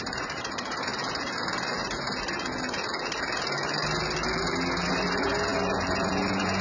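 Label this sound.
engine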